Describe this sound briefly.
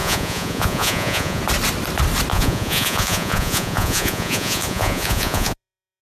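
Piece of packaging foam dabbed with paint on a journal page.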